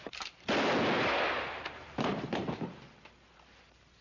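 A sudden loud bang about a second in that rings out and fades over about two seconds, followed by a few smaller knocks.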